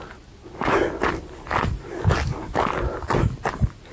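Footsteps of a person walking on a dry grassy path, starting about a second in and going at about two steps a second.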